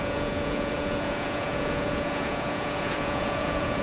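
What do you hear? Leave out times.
Radio-controlled plane's motor and propeller running steadily in flight, heard from the plane itself: an even pitched drone over a constant rush of air.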